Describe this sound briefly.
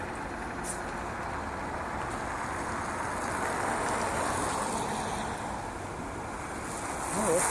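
Steady street traffic noise from a multi-lane road.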